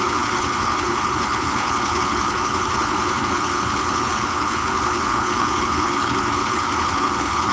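Gas furnace's draft inducer motor running with a steady hum during an ignition attempt with the gas valve shut off, so no burner flame is heard.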